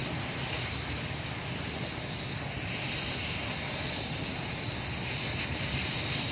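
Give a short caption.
A large truck fire burning with a steady rushing noise, over the low rumble of fire engines running nearby.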